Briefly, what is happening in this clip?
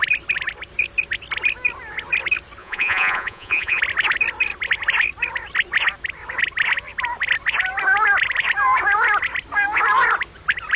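Female common quail calling: rapid, raspy calls repeating one after another with hardly a pause, the kind of call played to lure quail for hunting.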